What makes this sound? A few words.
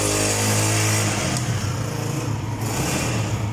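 motorcycle engine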